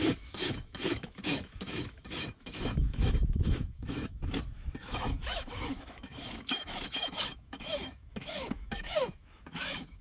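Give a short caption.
Hoof rasp filing a hoof wall.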